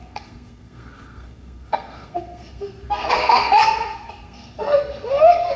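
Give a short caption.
A young child laughing in three bouts, ticklish laughter from having the bare feet rubbed with ointment.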